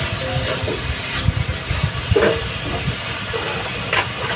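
Chicken pieces sizzling in hot oil in a stainless steel wok, a steady hiss, with a few sharp scrapes and knocks from a silicone spatula stirring them.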